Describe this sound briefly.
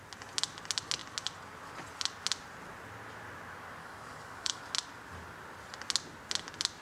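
Marker pen writing on a glass pane: quick clusters of short squeaks and taps as each letter is stroked, with brief pauses between words.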